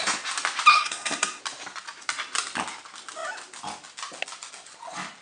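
A small chihuahua-type dog giving a rapid string of high yapping barks mixed with short whines, loudest about a second in and dying away just before the end.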